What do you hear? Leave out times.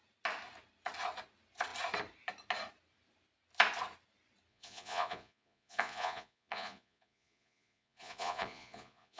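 Chef's knife slicing red bird's eye chilies on a wooden cutting board.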